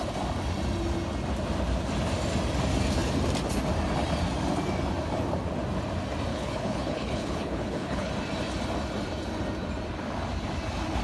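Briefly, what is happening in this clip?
Freight train rolling past: the steady rumble of loaded freight cars' steel wheels on the rails, with clickety-clack over the rail joints.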